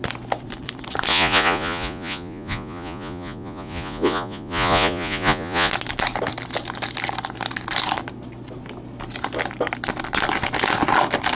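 Foil hockey card pack wrapper being torn open and crumpled by hand, in three bouts of crackling: one near the start, a longer one in the middle and another near the end.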